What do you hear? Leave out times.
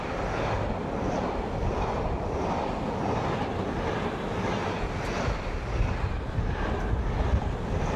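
Intermodal container freight train passing at speed: the wagons' wheels make a rhythmic clickety-clack.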